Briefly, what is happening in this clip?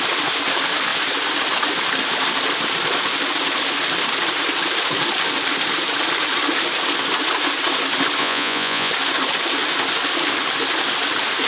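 Small waterfall pouring steadily into a rocky pool: an even, unbroken rush of falling water.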